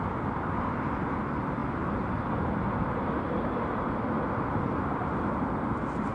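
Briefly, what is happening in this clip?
Twin jet engines of an Airbus A330 at takeoff thrust, heard from a distance as a steady, even noise through the takeoff roll and climb-out.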